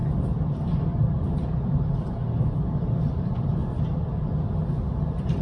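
Steady low hum of room background noise, with no speech or singing.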